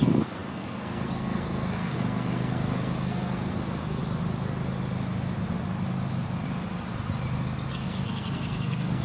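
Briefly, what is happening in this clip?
A steady low drone with a few even tones, like an engine running.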